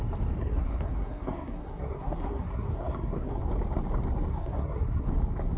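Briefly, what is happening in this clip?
Car cabin noise while driving on a dirt road.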